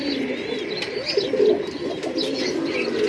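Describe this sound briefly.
Caged domestic pigeons cooing continually in a pigeon loft, with small birds chirping high above them.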